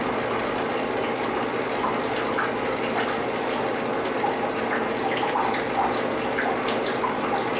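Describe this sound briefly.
Water running steadily, as from a tap or shower, with irregular drips and small clicks.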